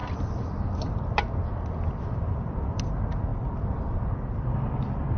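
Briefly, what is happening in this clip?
Steady low rumble of wind on the microphone over open water.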